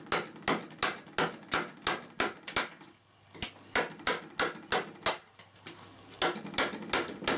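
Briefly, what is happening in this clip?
Coping saw cutting a curve through a pine board.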